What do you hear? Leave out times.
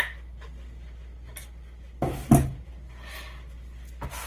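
Small metal parts and hand tools clinking, tapping and knocking irregularly as a Ford 8N carburetor is handled and reassembled by hand, with a couple of louder knocks, over a faint steady low hum.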